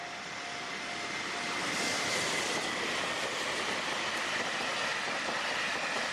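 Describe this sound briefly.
Japanese level-crossing warning bell ringing over the sound of an approaching electric container freight train.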